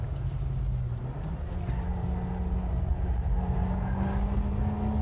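Nissan Pulsar GTI-R's turbocharged SR20DET four-cylinder engine, heard from inside the cabin while driving hard. The engine note falls a little, steps up about one and a half seconds in, then rises steadily as the car accelerates.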